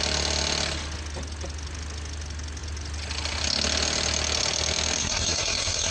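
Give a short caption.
Toyota Yaris engine revved in four short blips, its pitch rising and falling each time, carrying the noise of a failing drive belt tensioner.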